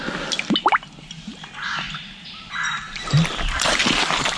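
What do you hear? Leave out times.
Water dripping and plopping into a shallow creek.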